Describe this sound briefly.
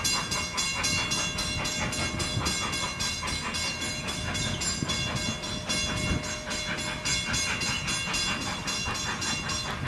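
Steam locomotive approaching under power, its exhaust chuffing in an even rhythm.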